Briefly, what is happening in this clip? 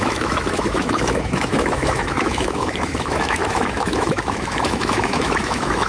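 Water splashing and trickling, a steady busy patter of many small splashes at the surface.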